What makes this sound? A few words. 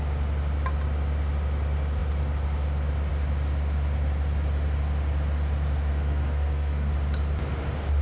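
machine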